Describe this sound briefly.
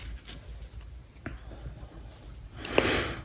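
Small handling noises from a plastic nail tip and a gel bottle on a paper-towel-covered table.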